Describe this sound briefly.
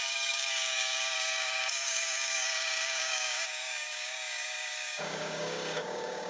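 Scroll saw running, its reciprocating blade cutting through a small 8 mm wooden block: a steady machine whine with several stacked tones.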